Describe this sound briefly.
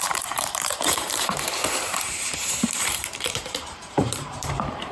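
Clear plastic cellophane wrap being torn and crinkled off a cardboard eyelash box.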